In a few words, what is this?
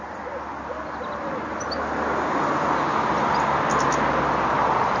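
pigeon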